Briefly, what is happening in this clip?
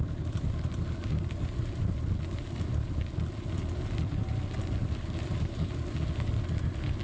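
Steady low rumble of a bicycle rolling along a gravel towpath: wind buffeting the microphone mixed with tyre noise on the packed gravel, with faint small ticks from grit under the wheels.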